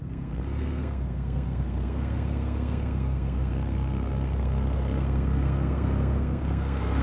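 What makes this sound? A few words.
ATV engine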